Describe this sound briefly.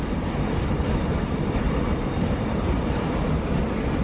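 Container freight train rolling steadily past, a continuous rumble of wagon wheels on the rails with irregular clicks over rail joints.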